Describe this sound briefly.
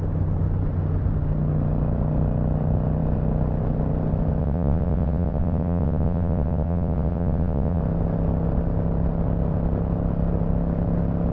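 Motorcycle engine running steadily at highway cruising speed, with wind rushing over the microphone.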